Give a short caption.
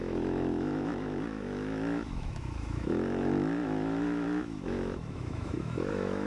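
Dirt bike engine revving hard and cutting back again and again.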